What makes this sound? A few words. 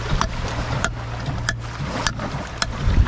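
hammer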